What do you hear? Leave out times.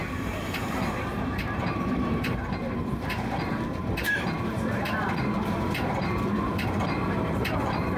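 Metra commuter train running, heard from inside the cab car: a steady rumble with sharp, irregular clicks from the wheels passing over rail joints and a grade crossing.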